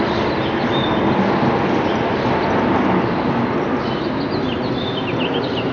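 Small birds chirping over steady outdoor background noise, with a quick run of short chirps about three and a half to four and a half seconds in.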